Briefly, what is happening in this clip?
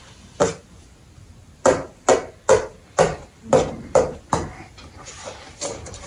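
A baby's hand slapping repeatedly: one sharp pat.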